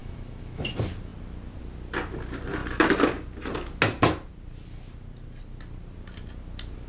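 Metal clinks and knocks of a piston ring compressor being handled, set down and picked up again: scattered knocks with a louder cluster of clatters about two and a half to four seconds in, then a few light ticks.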